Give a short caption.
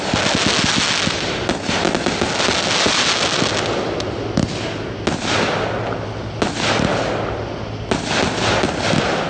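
Fireworks going off close by: a fast string of sharp bangs and pops from aerial bursts.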